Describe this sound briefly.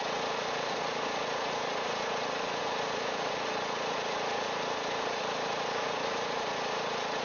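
Tractor engine idling with an even pulse.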